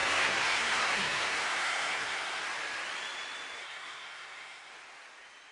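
Concert audience applauding at the end of a live jazz recording, with a long high whistle from the crowd a little past halfway, the whole fading out steadily.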